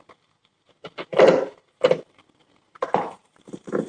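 OPOS CookBot pressure cooker lid being twisted open and lifted off: a handful of short clunks and scrapes of the lid against the pot, the loudest about one and a half seconds in.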